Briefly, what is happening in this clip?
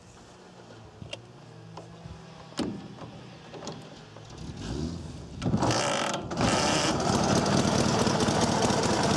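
A few clicks.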